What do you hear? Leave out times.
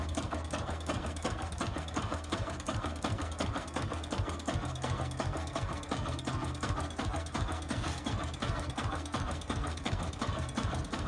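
1951 Ruston & Hornsby 1HR single-cylinder diesel stationary engine running steadily at about 325 rpm, slow for an engine rated at 550 rpm, with an even rhythmic beat.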